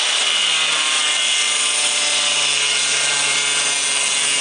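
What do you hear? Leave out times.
Angle grinder with a thin cutoff wheel cutting through the steel floor of a truck bed, throwing sparks.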